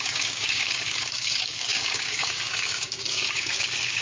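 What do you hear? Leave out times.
Tap water running in a steady stream into a plastic bucket and splashing as the bucket fills.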